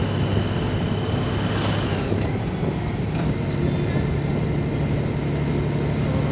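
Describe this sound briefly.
Honda Gold Wing's flat-six engine running steadily at road speed under wind and road noise.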